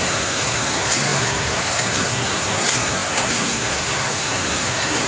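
X-Man Tornado V3M 3x3 speedcube being turned quickly during a timed solve: light plastic clicks of the layers snapping, a few sharper ones, the loudest about three seconds in, over a steady hiss.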